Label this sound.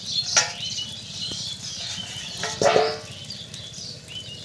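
sizzling food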